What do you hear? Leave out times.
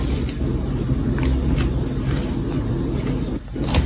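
Paper banknotes and a clear plastic sleeve rustling and crinkling as they are handled and flipped.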